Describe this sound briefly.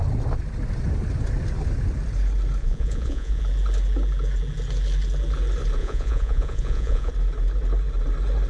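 4WD vehicle driving over a rough dirt track: a loud, continuous low rumble of engine and tyres.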